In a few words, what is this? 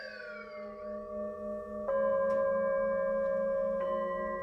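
gong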